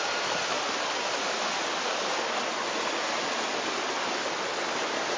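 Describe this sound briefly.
Creek water rushing and splashing over boulders in a small cascade, a loud, steady rush with no letup.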